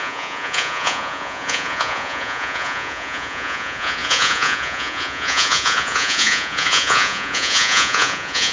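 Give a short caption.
Marbles rolling through a plastic marble run, rattling along the tracks and round the funnel.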